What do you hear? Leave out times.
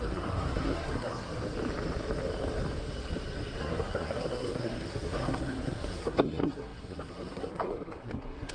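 Wind buffeting the microphone over the rolling rumble of a Trek Farley 9.6 fatbike's fat tyres on a dirt forest trail, with the bike rattling over the ground.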